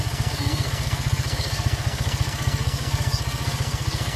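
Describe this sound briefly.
Small engine idling steadily, a low rumble with an even, fast pulse.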